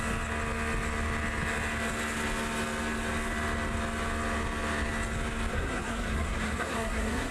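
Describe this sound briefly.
Speedboat's outboard motor running steadily at speed, a constant drone over the rush of water and spray.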